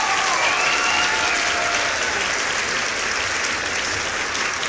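Crowd applause, a dense patter of many hands clapping, with a few raised cheering voices in the first couple of seconds.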